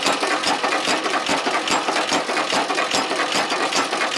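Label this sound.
hammer on anvil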